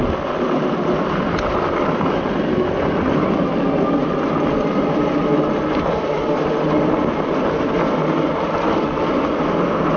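An e-bike being ridden along a dirt path: steady, even rolling noise of the tyres and the ride.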